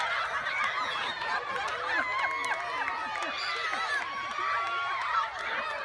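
A large group of children yelling and squealing at once: many high voices overlapping in a steady, excited din.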